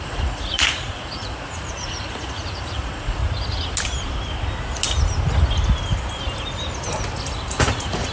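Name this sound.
knocks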